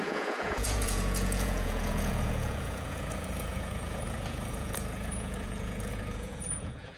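Flatbed ute's engine running low and steady, a deep even hum, after a brief rush of driving noise at the start; it fades out near the end.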